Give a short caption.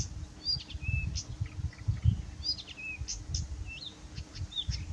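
Blyth's reed warbler singing: an unhurried, continuous string of short, varied high notes and chirps, with some motifs repeated.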